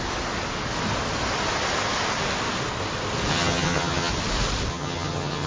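Sea surf washing against concrete breakwater blocks, with wind noise on the microphone.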